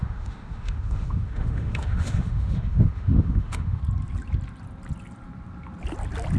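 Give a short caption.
Kayaks being paddled down a small river: paddle strokes, splashing and rippling water.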